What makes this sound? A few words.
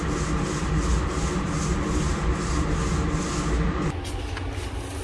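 paint roller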